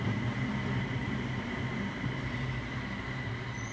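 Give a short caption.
Busan Metro Line 4 4000-series rubber-tyred automated guideway train running into the station behind platform screen doors and slowing to a stop: a steady low hum with a thin high whine, gradually growing quieter.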